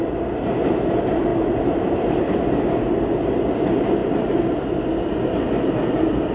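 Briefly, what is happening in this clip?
R160 subway train pulling into the station and braking to a stop: loud running noise with a whine that falls away as it slows.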